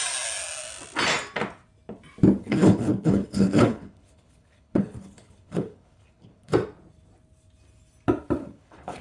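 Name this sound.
hammer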